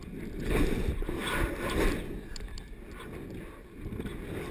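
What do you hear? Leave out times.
Wind rushing over a GoPro's microphone as a bungee jumper bounces on the cord.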